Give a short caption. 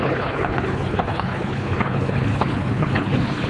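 Propeller aircraft engine sound.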